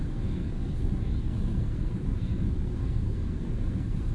Taoyuan Airport MRT, Zhongli Dist. - In the MRT compartment
Station message broadcast, In the MRT compartment, Taoyuan Airport MRT, from Airport Hotel Station to Airport Terminal 2 Station